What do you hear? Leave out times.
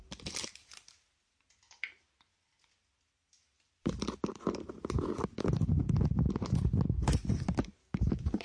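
An African grey parrot's beak picking and tearing at the tape that holds the phone to the wall, close to the microphone.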